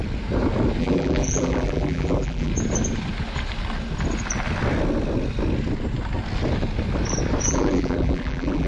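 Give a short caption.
Mountain bike riding along a dirt forest trail: steady wind noise on the handlebar camera's microphone, with tyre rumble and frequent small knocks and rattles from the bike over the bumps.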